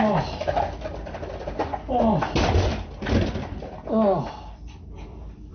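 Repeated whimpering cries, each sliding down in pitch, coming about once a second. A single sharp knock near the middle is the loudest sound.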